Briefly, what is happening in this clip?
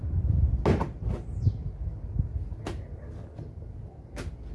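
A metal spade stabbing into and scraping through loose soil as earth is dug out and tossed aside.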